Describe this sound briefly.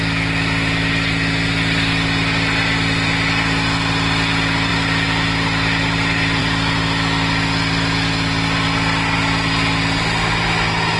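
Hot-water high-pressure washer running at about 250 bar: the machine's steady drone under the hiss of the jet spraying a brick wall.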